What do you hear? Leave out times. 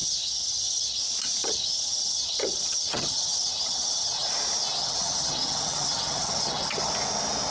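Pliers clicking and scraping on the brass air-inlet fitting of an air-hydraulic pump as it is tightened, with scattered sharp metal clicks, half a dozen of them louder. Insects trill steadily and rhythmically in the background throughout.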